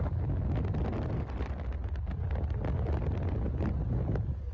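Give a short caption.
Wind buffeting a phone microphone from a moving car, a loud, steady low rumble with road noise underneath.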